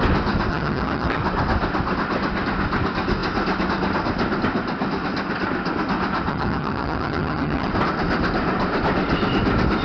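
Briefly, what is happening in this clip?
A steam-hauled train running along the line, heard from an open carriage window: a loud, steady rush of wind and running noise from the carriages, with the GWR Manor-class 4-6-0 locomotive 7828 Norton Manor working ahead.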